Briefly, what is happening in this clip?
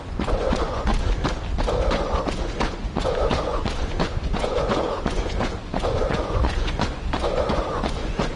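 A runner's footsteps at a steady pace on a dirt forest path.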